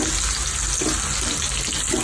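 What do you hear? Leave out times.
Sliced chillies and curry leaves frying in hot oil, a steady sizzle full of crackles.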